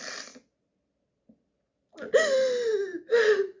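A woman crying in grief: a shaky breath drawn in, then, about two seconds in, a long high wail that falls in pitch, followed by a shorter sob near the end.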